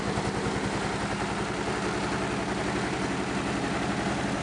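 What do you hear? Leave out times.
The six-cylinder engine of a 1925 American LaFrance Type 75 fire pumper running.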